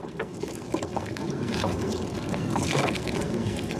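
Knocks and noisy strokes from work in a small river boat, over a steady background hiss. There are scattered sharp knocks, with louder strokes about one and a half seconds in and again about three seconds in.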